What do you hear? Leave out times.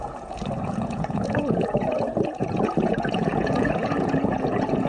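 Scuba diver breathing through a regulator underwater.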